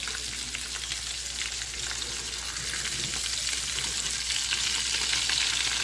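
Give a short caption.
Chicken fat rendering in a frying pan.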